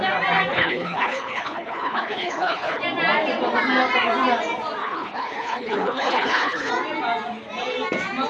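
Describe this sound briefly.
Busy room chatter: many overlapping voices of young children and adults talking and calling out at once, with no single voice standing out.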